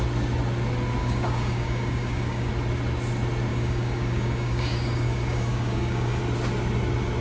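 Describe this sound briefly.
Automatic conveyor pancake machine running with a steady low hum while it cooks and feeds out pancakes.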